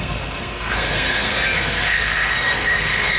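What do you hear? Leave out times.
Table saw rip-cutting a wood board lengthwise into an inch-and-a-half strip. The motor runs.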